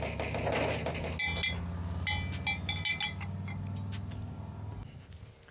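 Harley-Davidson V-twin motorcycle riding off, its engine note holding steady and then fading away over about five seconds. A few light metallic clinks sound partway through.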